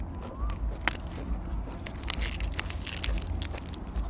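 A person chewing crunchy food close to the microphone: scattered sharp crunches and clicks, thickest about two to three seconds in.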